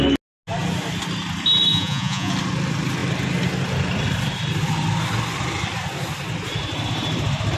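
Yamaha FZ motorcycle engine idling steadily amid street noise, with a short high beep about two seconds in.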